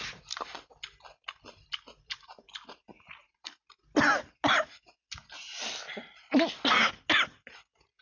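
A person coughing in short fits while eating raw onion, the onion's sharp pungency catching the throat: one cough near the start, two about halfway through, and three in quick succession near the end. Faint crunching and chewing of raw onion between the coughs.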